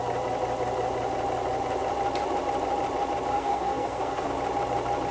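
White 1735 electric sewing machine running steadily, stitching the left side of a buttonhole in a close, narrow zigzag, its motor giving a steady whine.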